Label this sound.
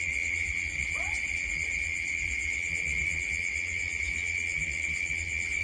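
animal call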